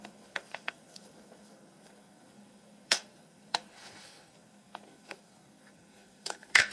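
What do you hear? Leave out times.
Scattered clicks and taps of small plastic toy accessories being picked up and set down on a tabletop.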